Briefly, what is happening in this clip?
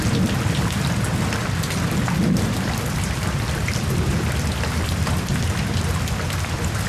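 Heavy rain falling steadily.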